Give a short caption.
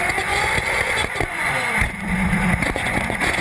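1/8-scale nitro RC buggy engine revving up and down through corners and straights, heard from a camera mounted on the buggy, over a steady rushing noise.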